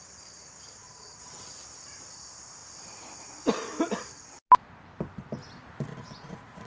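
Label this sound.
crickets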